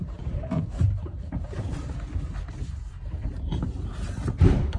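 Gloved hands fitting split rubber insulation hose over shifter cables: rubbing and handling noises with scattered small knocks, and a louder thump near the end.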